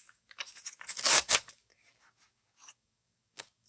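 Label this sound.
paper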